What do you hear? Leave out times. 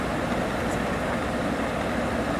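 Steady running noise of a Mercedes-Benz O-500RSDD double-decker coach at highway cruising speed, heard from inside the cabin: a continuous mix of tyre and road rumble with engine and drivetrain hum.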